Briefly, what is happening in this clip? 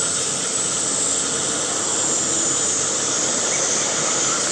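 Insects calling steadily in a high, continuous buzz that rises and falls slightly in strength, over a steady outdoor background hiss.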